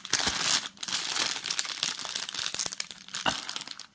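Clear plastic packaging stuffed with small bags of diamond-painting drills crinkling as it is handled and turned over in the hands, in uneven spurts with short pauses about half a second in and near the end.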